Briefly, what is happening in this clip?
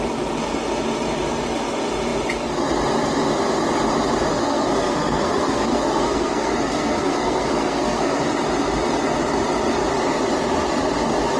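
Gas torch flame hissing steadily as it heats the steel scabbard for brazing.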